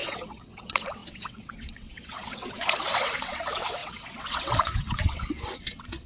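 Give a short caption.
Shallow water splashing and trickling in irregular bursts as a person wades through it and pushes a metal pot along the surface.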